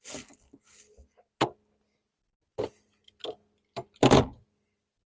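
A few sharp clicks and knocks, then one heavier thump about three and a half seconds in: an angler handling gear on the deck of a bass boat.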